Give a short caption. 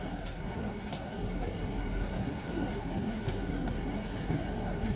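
EMD SD40-2 diesel locomotives with V16 two-stroke engines rolling slowly past in a string, their engines rumbling steadily.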